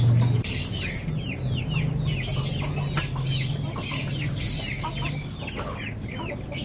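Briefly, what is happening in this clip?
Chickens clucking.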